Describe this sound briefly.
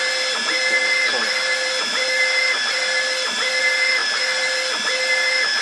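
Inkcups DirectJet 1024 UV LED rotary bottle printer running a print: the inkjet carriage shuttling back and forth over the bottle. A steady machine whine that pulses at an even, repeating rhythm.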